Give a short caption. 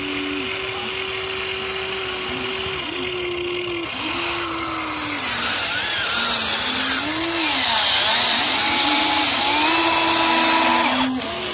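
Huina 1593 RC excavator's electric motors whining as the boom, arm and bucket move, the pitch stepping up and down as each motion starts and stops.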